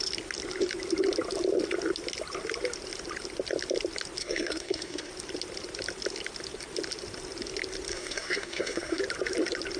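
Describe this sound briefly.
Underwater sound picked up by a submerged camera: muffled, surging water with frequent scattered clicks and crackles throughout.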